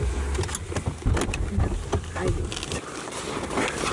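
Car interior sound: a low engine and road rumble that fades out about halfway through, with several sharp clicks and knocks.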